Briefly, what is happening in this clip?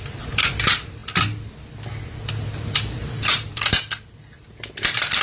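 Sharp clicks and clacks of semi-automatic pistols being handled: a slide worked and taken off its frame, and parts set down on a workbench.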